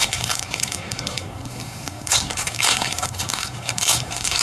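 Foil trading-card pack wrapper crinkling and being torn open by hand, a few short sharp crackles that cluster in the second half.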